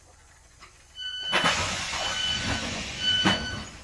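Door warning beeper of a Class 465/9 Networker electric train sounding a high beep about once a second as the sliding passenger doors work, starting about a second in with a sudden hiss and rumble from the doors and two thumps.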